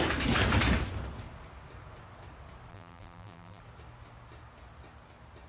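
Chamberlain garage door opener clicking in an even, steady rhythm, about two clicks a second, as it blinks its light instead of closing the door: the ten-click signal of a safety sensor fault. A brief loud rustling noise comes first.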